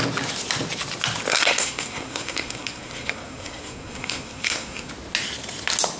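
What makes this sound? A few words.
paper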